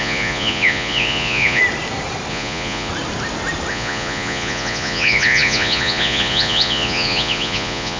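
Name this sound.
bird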